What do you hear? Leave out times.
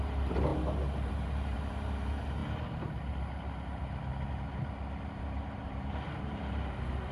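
Cat 349EL excavator's C13 diesel engine running under load, with hydraulic whine tones that step up and down in pitch as the boom, stick and bucket are worked.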